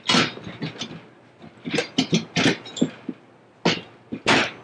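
A string of about a dozen short, irregular light taps and clicks, as a heat-swollen part that is stuck fast is worked at to pop it out.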